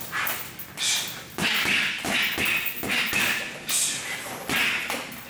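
Boxing gloves punching a hanging heavy bag: a run of about ten dull thuds at an uneven pace, one or two a second.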